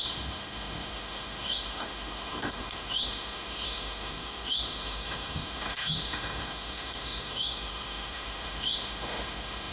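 A short rising chirp repeats about every second and a half over a faint steady high tone, with a flurry of higher chirps in the middle. Sharp clicks of plastic toy figures being handled come through, the loudest about five and a half seconds in.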